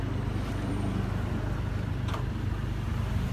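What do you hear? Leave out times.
Steady low rumble of a vehicle engine idling.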